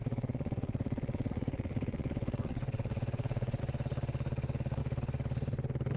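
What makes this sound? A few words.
snowbike engine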